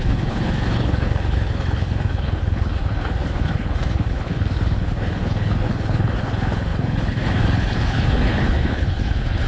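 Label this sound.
vehicle engine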